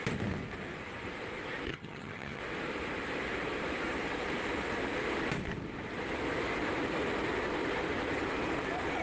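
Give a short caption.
Aerial firework shells bursting.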